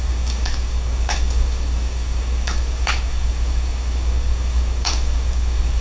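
Computer keyboard keys pressed one at a time, a handful of separate clicks spaced out while a password is typed, over a steady low hum.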